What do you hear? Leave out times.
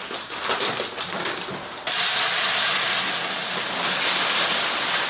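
Dry dog kibble pouring out of a large bag into a container.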